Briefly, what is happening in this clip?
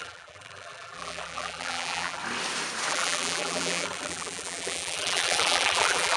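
Honda Rincon ATV's single-cylinder four-stroke engine revving under load as it drives up a steep dirt hill.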